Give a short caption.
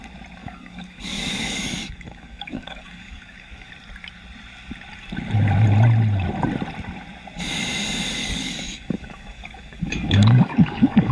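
Scuba diver breathing through a regulator underwater: a short hissing inhale.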